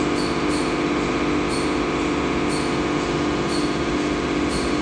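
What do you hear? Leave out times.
EVO 360 Softline rollover car wash at work, heard from inside the car.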